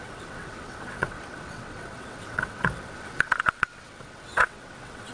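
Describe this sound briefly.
Nuttall's woodpeckers foraging on eucalyptus bark.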